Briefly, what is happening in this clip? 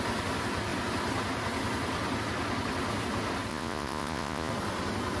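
Motorised paddy thresher running steadily: a small engine drives the threshing drum by belt while bundles of rice are pushed into the spinning drum, giving a continuous loud mechanical whir and rattle.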